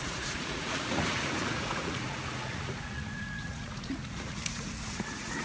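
Steady outdoor background noise, wind on the microphone over a low steady hum, with a few faint clicks.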